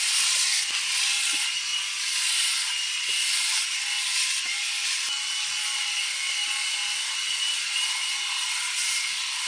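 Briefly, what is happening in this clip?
Homeasy LK2800 rotary electric head shaver running against the scalp, its rotary heads cutting through short stubble. It gives a steady high whine over a scratchy rasping with scattered small clicks. The sound is sped up along with the fast-forwarded footage.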